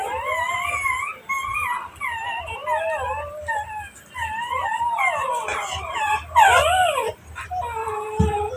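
Newborn Rottweiler puppies whimpering and squeaking: many short, wavering high cries, several overlapping at once. One bump about eight and a half seconds in.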